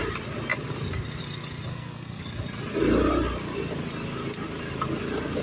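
Automatic (CVT) scooter engine running under load on a rough dirt trail, with a louder surge about two and a half seconds in and scattered light clicks.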